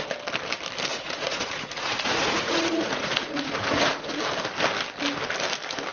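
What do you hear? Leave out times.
Clear plastic packaging bag crinkling and rustling as it is handled and pulled open, a steady run of small sharp crackles.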